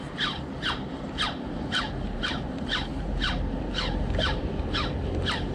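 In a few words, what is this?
fishing reel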